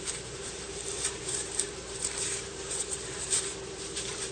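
Small fly-tying scissors snipping deer hair, a string of faint, irregular snips as the fly's deer-hair head is trimmed round.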